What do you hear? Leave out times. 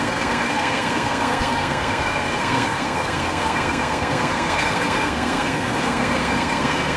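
Two Indian Railways express trains passing each other at speed, heard from an open coach door.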